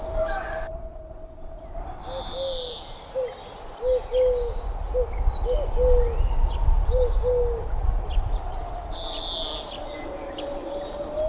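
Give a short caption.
Forest nature ambience.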